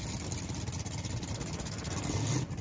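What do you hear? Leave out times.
Ride truck's engine running under way, its note climbing and dropping several times as the driver accelerates and eases off, heard from the passenger seat of the open cage.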